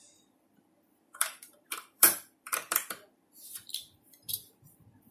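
A quick series of short scrapes and rustles from a hand moving over and pressing on a notebook page.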